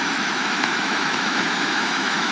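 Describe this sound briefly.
Steady rushing of a high-running river through a standing wave.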